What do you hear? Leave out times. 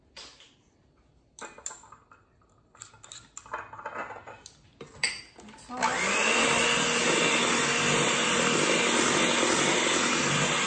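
A few light clinks and knocks.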